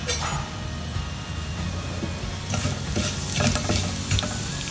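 Mustard and cumin seeds frying faintly in hot oil in a metal kadai, with a few small crackles. About halfway through, a spatula stirs them and scrapes against the pan.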